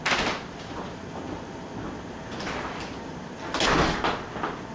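A few short knocks and bumps, the loudest nearly four seconds in, followed by two smaller ones.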